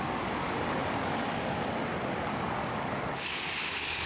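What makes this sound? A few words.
fountain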